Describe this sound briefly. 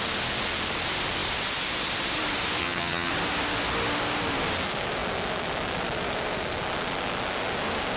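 Drag race car engines running loud throughout.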